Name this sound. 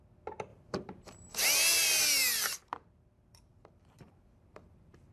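cordless drill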